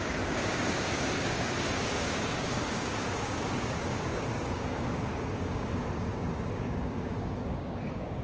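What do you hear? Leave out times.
Rubber-tyred Montreal metro train pulling out of the station.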